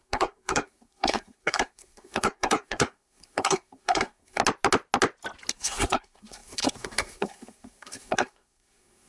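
Wooden mallet striking a chisel to chop out the waste between hand-cut finger joints in a spruce board. A steady run of sharp wooden knocks, two to three a second, that stops about a second before the end.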